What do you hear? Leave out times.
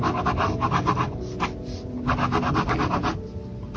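Pilot G-2 gel pen scratching on sketchbook paper in faint, quick strokes, thickening the lines of an ink drawing.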